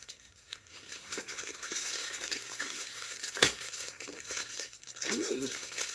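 A plastic mailing bag is pulled open and crinkled by hand, with a sharp snap of plastic giving way about three and a half seconds in.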